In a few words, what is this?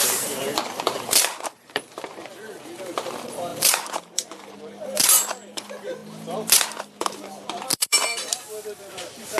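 pistol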